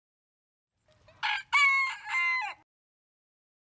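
Golden Sebright bantam rooster crowing once, a cock-a-doodle-doo in several parts, starting about a second in and lasting under two seconds.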